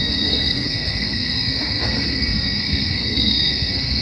Soundscapes > Nature
Backyard cicadas
Cicadas, nighttime critters, and other evening noises from my backyard in Ann Arbor, MI. Recorded on my iPhone 15 Pro and edited in Logic Pro X.
field-recording, cicadas, summer, insects